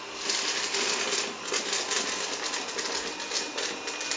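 Dreame W10 robot vacuum-mop sweeping up dry grit, a rapid irregular crackle of particles rattling into its brushes and suction over a faint steady motor whine. The crackle starts about half a second in.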